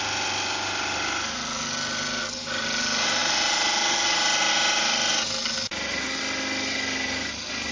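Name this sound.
belt grinder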